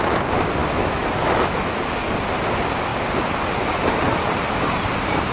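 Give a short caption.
Rough sea.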